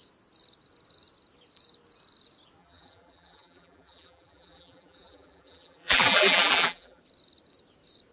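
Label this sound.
cricket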